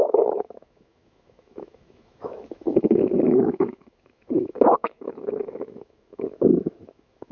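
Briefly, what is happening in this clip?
Human stomach growling.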